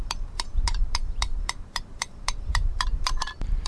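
Rapid metallic clinks of camp cook gear, about four a second, evenly spaced and each ringing briefly, with wind rumbling on the microphone.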